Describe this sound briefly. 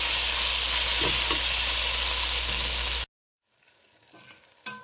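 Flat noodles and chili-flake sauce sizzling in a frying pan as they are stir-fried, with scattered clicks of the utensil against the pan over a steady low hum.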